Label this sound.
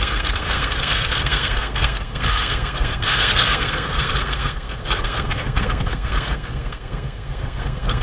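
boat wash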